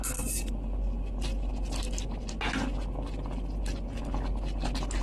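A plastic ladle stirring thick beef stew in a pot, with faint, scattered soft clicks and taps against the pot.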